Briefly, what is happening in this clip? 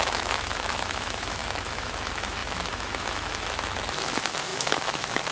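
Steady rain falling on a wet paved street, with many close drops ticking.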